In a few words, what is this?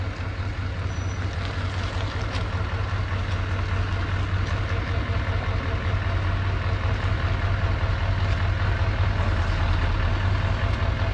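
pickup truck engine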